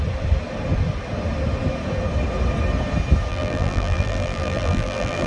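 ÖBB class 1016 Taurus electric locomotive arriving slowly with a passenger train: a steady electric whine over the low rumble of wheels on the rails, with one short knock about halfway through.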